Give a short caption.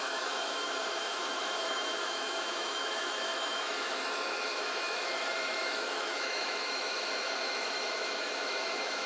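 Electric air pump running steadily with a whirring whine, blowing air into an inflatable boat's compartment.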